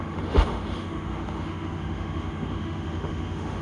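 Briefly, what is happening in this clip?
Steady low mechanical hum, like a fan or motor running.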